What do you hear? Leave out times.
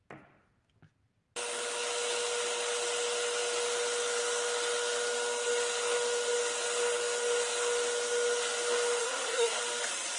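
Drill press motor running steadily with a strong even hum while the bit drills into a small wooden block.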